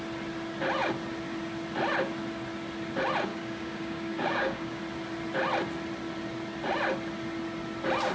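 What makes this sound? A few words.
positioning stage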